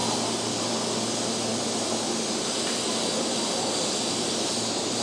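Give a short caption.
Keihan 3000 series electric train standing at the platform, its on-board equipment giving a steady whirring hum with a low, even drone underneath.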